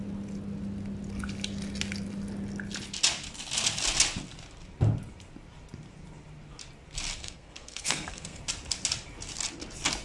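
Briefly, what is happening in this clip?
Crinkling and rustling of baking paper and a gauze cloth in short irregular bursts, as pressed grated-coconut pulp is shaken out of the gauze onto the paper.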